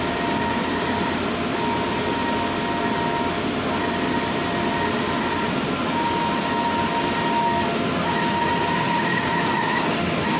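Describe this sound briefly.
Stratojet Hawk wide-format inkjet printer running a print job: a steady mechanical whir.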